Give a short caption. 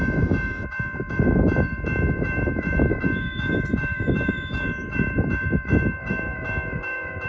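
Railroad grade-crossing warning bell starting up and ringing in a fast, even, steady clang as a freight train approaches. Wind gusts buffet the microphone underneath.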